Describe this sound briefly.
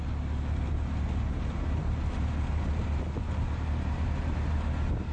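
Auto rickshaw's small engine running steadily at road speed, heard from inside the open-sided cab with wind and road noise.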